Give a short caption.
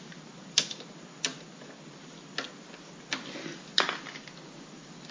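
Scattered light clicks and taps of small parts being handled while the car's front end is taken apart: screws and plastic trim pieces. About a dozen sharp ticks come at uneven gaps.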